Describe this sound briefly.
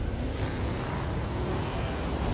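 Car engines running as cars creep past, a low rumble with wind buffeting the microphone.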